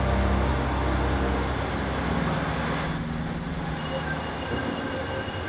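Old British Rail diesel multiple unit moving along the platform, its engines giving a low steady drone. About two and a half seconds in it gives way to the quieter running of Class 150 Sprinter diesel unit 150001 moving away, with faint steady high-pitched whines.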